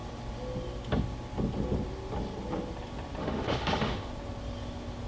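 Bennett 12-volt trim tab hydraulic power unit's pump motor running steadily, driving the trim tab actuator up while the tabs are cycled to purge air from the system. A few sharp knocks sound over it, the loudest about three and a half seconds in.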